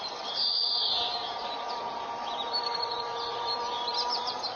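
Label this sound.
wildlife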